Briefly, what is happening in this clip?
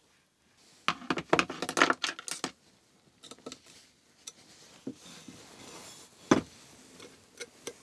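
Small metal clicks and clinks of a thin tool and Headshok fork parts being handled at a workbench.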